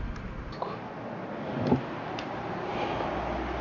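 Footsteps and a few light knocks and creaks on old, rotten wooden floorboards, over a low rumble of wind or handling on the camera microphone.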